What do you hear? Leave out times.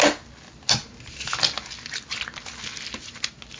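Soft, thick slime with shredded foam pieces worked by hand, squished, poked and pressed, giving scattered sticky crackles and small clicks.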